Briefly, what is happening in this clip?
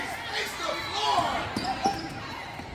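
A basketball bouncing on a gym's hardwood court during play, with voices of players and spectators calling out through the hall.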